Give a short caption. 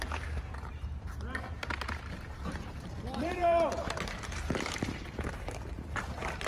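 Street hockey on asphalt: a scatter of sharp clacks from sticks hitting the ball and the pavement.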